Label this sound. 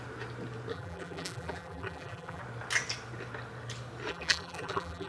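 person eating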